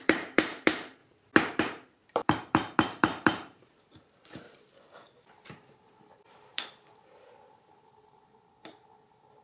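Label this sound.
hammer and chisel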